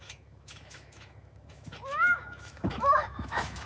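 A small child's short, high-pitched vocal sounds, twice: a rising-and-falling squeal about two seconds in, and another about a second later. A low thump from the trampoline comes with the second. The first two seconds are nearly silent.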